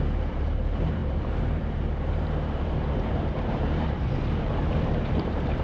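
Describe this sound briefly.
ATV engine running steadily while riding, under a heavy rushing noise of wind on the microphone.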